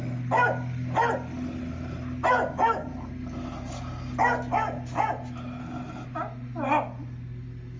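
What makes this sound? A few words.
dog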